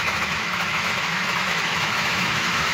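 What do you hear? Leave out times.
Model train running around a layout: a model Taurus electric locomotive in FLIXTRAIN livery hauling its coaches, with a steady whirring and rolling noise of the motor and wheels on the track.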